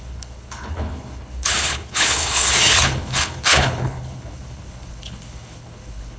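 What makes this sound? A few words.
cordless drill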